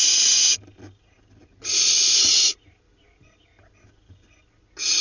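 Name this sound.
barn owl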